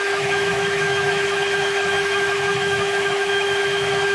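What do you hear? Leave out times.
CNC mill spindle running with a steady high whine while a 1 mm end mill cuts text into 4140 alloy steel under coolant spray, over a constant hiss.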